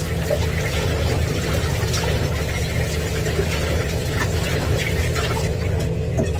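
Kitchen tap running steadily, water filling a vessel, with a few faint knocks from handling.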